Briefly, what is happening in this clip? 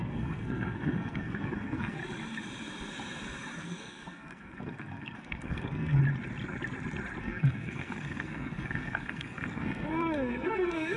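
Scuba diver breathing through a regulator underwater.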